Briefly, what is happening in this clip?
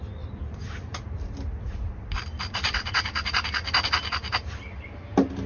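Pressure flaking a Flint Ridge flint biface with an antler flaker against a leather pad: scattered sharp clicks as flakes snap off the edge, about a dozen in all.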